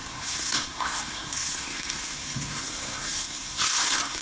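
Diamond painting canvas and its paper cover sheet rustling as they are handled and unfolded, with two light taps near the start and a louder rustle near the end.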